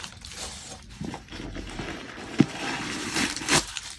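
Paper stuffing rustling and crinkling as it is pulled out of a leather bucket bag, with two sharper clicks in the second half.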